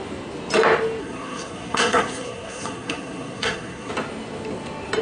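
Sharp metal clinks and knocks from a motorcycle's rear wheel and brake caliper parts being worked into place by hand, about six over the span, several with a short ring.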